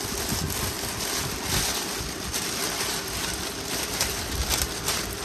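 Clear plastic wrapping bag crinkling and rustling as it is handled and pulled off a leather handbag, with one low bump about five seconds in.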